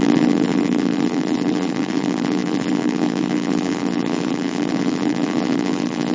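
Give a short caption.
Electric motor of a benchtop vibration training rig starting up and driving its shaft with rotor discs.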